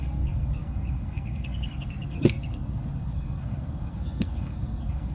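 Outdoor ambience with a steady low rumble and a small bird chirping in quick repeated notes that stop about halfway; two sharp clicks about two seconds apart, the first the loudest.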